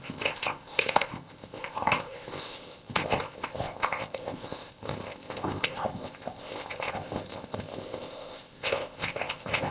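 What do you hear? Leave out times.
A dog eating dry kibble from a plastic slow-feeder bowl, its muzzle working the food out between the raised knobs: irregular crunching and clicking of kibble against the plastic, in quick uneven bursts.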